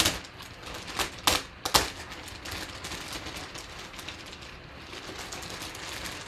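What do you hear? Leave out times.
Clear plastic poly bag crinkling and crackling as hands handle it and pull it open around a folded jersey.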